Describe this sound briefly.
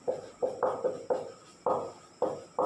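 Marker pen writing on a whiteboard.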